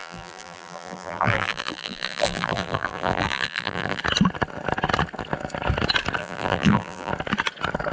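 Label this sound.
water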